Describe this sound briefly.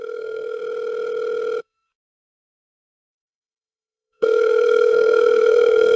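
Telephone ringback tone, as heard by a caller waiting for an answer.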